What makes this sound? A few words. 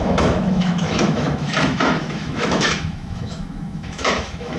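headlight bulb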